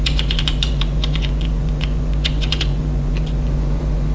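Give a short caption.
Panasonic GH5 rear control dial clicking through its detents as it is turned to scroll a menu.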